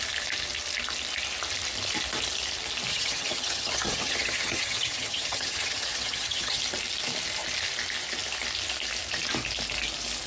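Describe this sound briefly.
Chicken pieces deep-frying in hot oil in an iron kadhai: a steady, dense sizzle full of small crackles.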